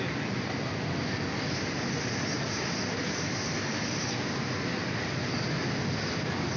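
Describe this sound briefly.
Steady machine din of a garment pressing floor.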